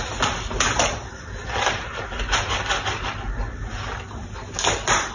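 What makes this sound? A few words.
spoon stirring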